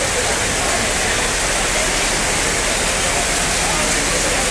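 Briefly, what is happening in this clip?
Heavy monsoon rain pouring down, a loud, steady hiss.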